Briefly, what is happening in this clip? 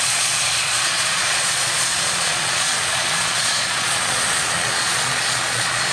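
An ATR 72-500's twin turboprop engines running as it taxis along the runway.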